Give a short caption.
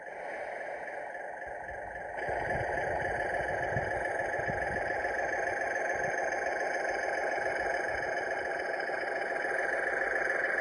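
Sampled British Class 37 "growler" diesel engine sound played through the onboard loudspeaker of a radio-controlled G-scale model locomotive as it runs.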